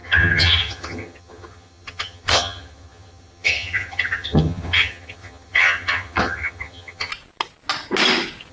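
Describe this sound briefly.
Eggs cracked one after another on the rim of a stainless steel pot: sharp taps of shell on metal and the crackle of shells being broken and pulled apart.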